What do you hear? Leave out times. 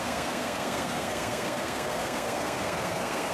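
Water rushing steadily out of a fish hatchery's concrete discharge channel, spilling over a small drop and churning into the river.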